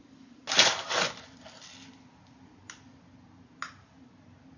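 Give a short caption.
Kitchen handling sounds: scattered light clicks and knocks from the aluminium parts of a stovetop moka pot and a wooden cabinet door, over a faint steady hum.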